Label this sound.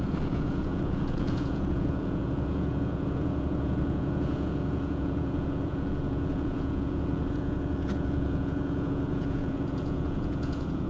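bus engine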